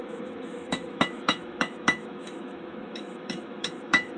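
Hand hammer striking a red-hot mild-steel bar on an anvil, forging its end into a small curl. There are about ten ringing blows, roughly three a second, in two runs with a short break between them, over a steady low hum.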